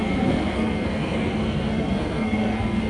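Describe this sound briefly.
SMRT metro train pulling into the platform and slowing to a stop. Its motor whine falls steadily in pitch as it slows.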